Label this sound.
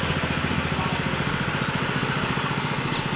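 motorcycle engine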